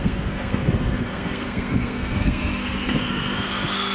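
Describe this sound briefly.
Traxxas XO-1 electric RC car speeding down the straight.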